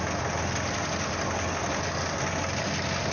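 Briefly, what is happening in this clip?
Tractor-driven wheat thresher running steadily while wheat is fed in and threshed: a continuous loud mechanical din of the drum, belts and pulleys, with the steady hum of the tractor engine.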